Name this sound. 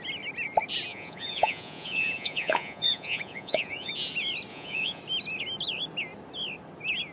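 bird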